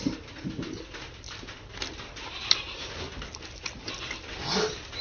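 Close-up chewing and lip-smacking of a handful of rice and curry eaten by hand, irregular wet clicks and smacks, with soft squishes of fingers kneading rice into the curry on a steel plate.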